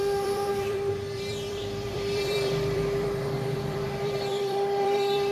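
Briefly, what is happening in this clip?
CNC router spindle running with a steady high-pitched whine at one pitch.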